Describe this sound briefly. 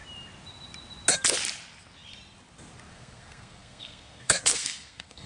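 Three shots from an AGT Vixen Long regulated PCP air rifle firing .22 pellets, each a sharp pop with a short ring after it.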